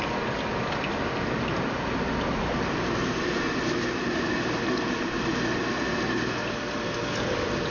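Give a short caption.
Scallion pancakes deep-frying in a wide pan of hot oil: a steady sizzling and bubbling, with a few light clicks.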